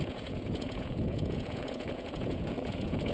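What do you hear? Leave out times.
Trek Remedy mountain bike descending a rocky dirt trail at speed: tyres crunching over loose gravel and the bike rattling continuously over bumps and rocks.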